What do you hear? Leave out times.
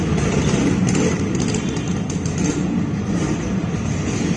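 Yamaha RD350 HT's air-cooled two-stroke parallel-twin engine running as the motorcycle is ridden at low speed.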